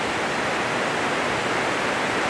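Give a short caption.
Steady rushing noise, even throughout, with no calls or other distinct sounds in it.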